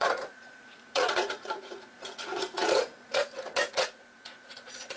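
Tin cans knocking and scraping metal on metal as they are slid and nested inside one another, with several sharp clinks spread through.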